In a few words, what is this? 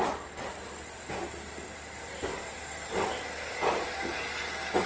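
train wheels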